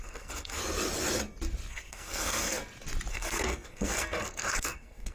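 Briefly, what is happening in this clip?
Masking tape being rubbed and peeled on a 3D printer's metal bed. Scratchy rubbing comes in stretches.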